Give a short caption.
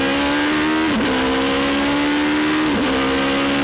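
Radical SR3's four-cylinder motorcycle-derived engine, heard from the cockpit, accelerating hard from a race start.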